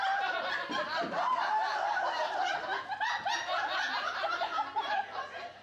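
A group of people laughing together, many voices at once, fading and then cutting off suddenly near the end.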